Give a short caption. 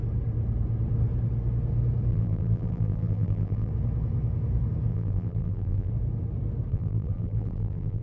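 A semi-truck's diesel engine running steadily, heard as a low, even rumble in the cab.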